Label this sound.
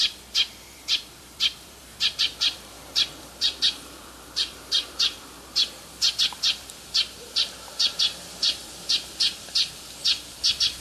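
bird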